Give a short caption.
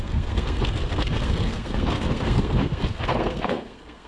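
Mountain bike descending a rocky dirt trail: wind rushing over the camera microphone, with the tyres crunching over dirt and stones and many short clicks and rattles from the bike.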